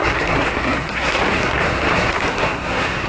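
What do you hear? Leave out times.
A heavy waterproof tarp rustling and crackling as it is shaken out and lifted by hand, in several uneven bursts.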